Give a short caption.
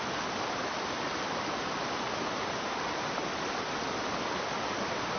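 Small mountain creek rushing over boulders in a shallow riffle: a steady rush of white water.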